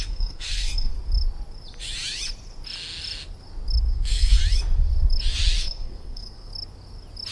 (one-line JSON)
{"title": "Paseo Rd, Colorado Springs, CO, USA - Palmer Park evening chorus", "date": "2018-05-14 18:12:00", "description": "Woodhouse's Scrub-Jays, Spotted Towhees, Robins, Flickers, crickets and other birds on a breezy evening in Palmer Park", "latitude": "38.88", "longitude": "-104.78", "altitude": "1935", "timezone": "America/Denver"}